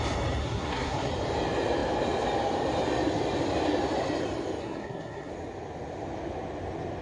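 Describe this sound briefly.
A freight train of log-laden wagons rolls through the level crossing.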